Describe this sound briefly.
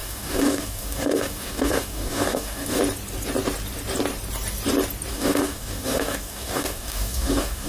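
Close-miked chewing and crunching of pieces of baked clay.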